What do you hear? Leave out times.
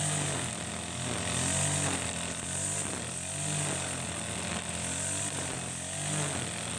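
Backpack brush cutter with an Ogawa GX35-type four-stroke engine running at high speed, its nylon trimmer line whirring as it cuts grass.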